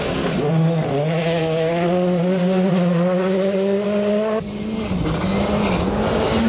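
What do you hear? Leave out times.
Rally cars driven flat out on a gravel stage.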